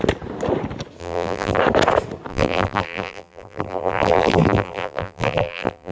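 Handling noise from fingers and a plastic action figure knocking and rubbing right against the microphone: irregular clicks and short rustling bursts.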